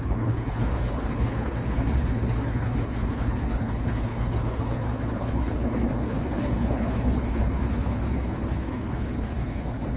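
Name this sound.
boat engine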